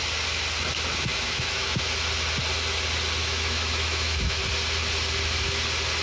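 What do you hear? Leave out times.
Steady hiss and low hum from the tablet's microphone, with about ten soft low thumps scattered through it, from the tablet being tapped and handled while drawing.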